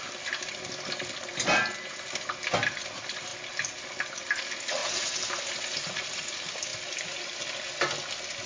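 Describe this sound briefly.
Breaded chicken nuggets frying in a pot of hot oil.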